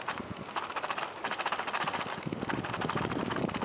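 Bicycle rolling along a wooden plank boardwalk: a fast, steady run of rattling clicks as the tyres cross the joints between the boards.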